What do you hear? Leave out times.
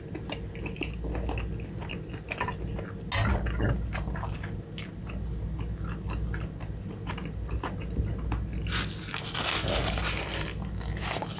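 Close-miked eating sounds of chewing, biting and crunching through a cheese-topped chicken alfredo pasta, with small clicks throughout.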